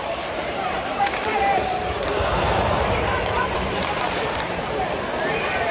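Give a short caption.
Ice hockey arena crowd: a steady hubbub of spectators talking around the seats, with a few sharp clicks from sticks and puck in the play on the ice.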